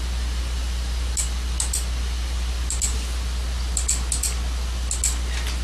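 Computer keyboard keystrokes typing a terminal command: a dozen or so sharp, quiet key clicks in uneven bursts, some in quick pairs. A steady low hum runs underneath.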